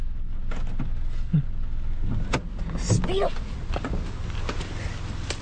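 Car cabin sound: a steady low rumble from a running car with scattered clicks, dropping away about two seconds in.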